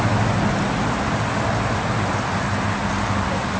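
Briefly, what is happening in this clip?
Steady hiss of water spraying from a Nelson traveling tractor sprinkler.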